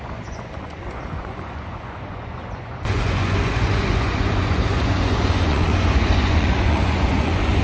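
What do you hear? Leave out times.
City street traffic: a steady low engine hum with vehicles passing.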